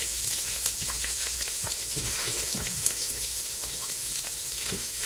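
Pork pieces sizzling in hot rendered fat in a multicooker bowl on its fry setting: a steady hiss dotted with crackles and scattered spitting pops.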